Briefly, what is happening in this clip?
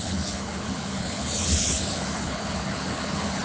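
Vacuum cleaner running with its floor nozzle drawn through a doll head's long hair.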